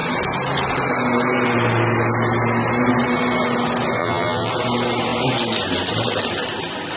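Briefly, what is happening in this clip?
Shark upright vacuum cleaner running steadily.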